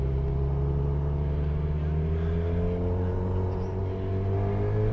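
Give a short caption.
Suzuki GSX-R sportbike engine accelerating on the highway, its pitch climbing steadily.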